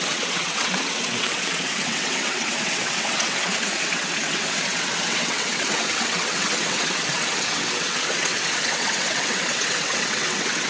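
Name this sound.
stream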